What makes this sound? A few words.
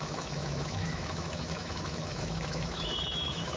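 liquid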